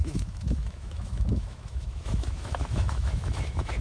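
Running footsteps on grass, with irregular thuds several a second and the jolting and rustle of a camera carried by the runner.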